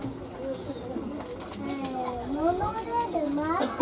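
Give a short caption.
Speech: passengers talking, among them a child's high voice.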